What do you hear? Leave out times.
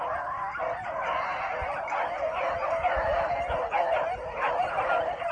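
A pack of running hounds baying on a rabbit's trail, many voices overlapping.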